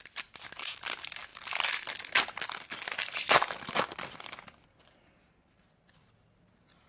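Foil wrapper of a baseball card pack being torn open and crinkled, a dense crackling that stops about five seconds in. After that only a few faint light clicks.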